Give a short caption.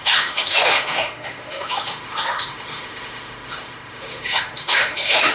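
Foil trading-card pack wrappers crinkling as packs are handled and opened, in several short bursts.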